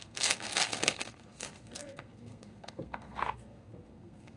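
Foil trading-card pack wrapper crinkling as it is pulled open by hand, loudest in the first second and a half, then a few lighter rustles and clicks as the cards are handled.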